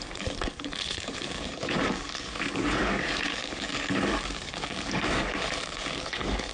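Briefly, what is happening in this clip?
Pasted gym chalk blocks being crushed and crumbled: a dense, irregular run of crunching and crackling, with sharper snaps here and there.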